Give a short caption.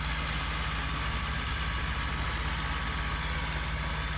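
An engine idling steadily.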